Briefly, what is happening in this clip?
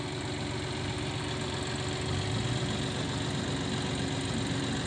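John Deere tractor's diesel engine running steadily at close range.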